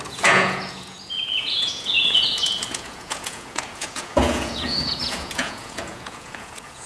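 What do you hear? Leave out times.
Metal knocks and clanks from the latch and lid of a homemade steel-drum smoker being shut.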